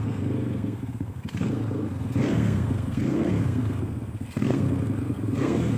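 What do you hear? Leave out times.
Yamaha Scorpio single-cylinder four-stroke trail-bike engine running through a custom stainless twin-silencer racing exhaust. It is blipped again and again.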